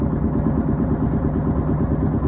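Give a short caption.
A small boat's engine running steadily with a low, even throb.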